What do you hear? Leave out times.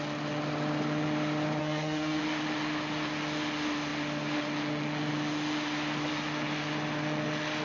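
Threshing mill running at work, belt-driven by a vintage tractor, as sheaves of oats are fed into its drum. It gives a steady hum with a rushing noise over it that rises and falls.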